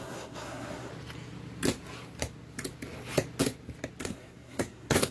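A fingerboard on 36 mm Dynamic trucks and tan urethane wheels rolling across a desk top, then a run of sharp clacks, about eight in the last four seconds, as the tail is popped and the board lands during trick attempts.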